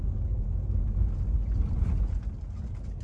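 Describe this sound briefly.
Road noise inside a moving car's cabin.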